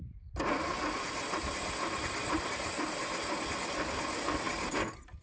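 A Land Rover 109's 2.25-litre four-cylinder petrol engine is turned over on its starter motor for about four seconds with a compression gauge on cylinder three. It starts abruptly a little under half a second in and cuts off suddenly. The cylinder reads about 102 psi, the lowest so far.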